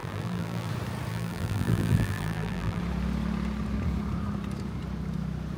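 An engine running at a steady low idle, heard as an even low hum, with a short thump about one and a half seconds in.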